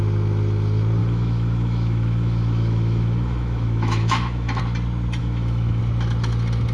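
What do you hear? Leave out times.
Takeuchi TB016 mini excavator's diesel engine running steadily under hydraulic work, its note dipping and recovering a few times as the arm, bucket and dozer blade take load.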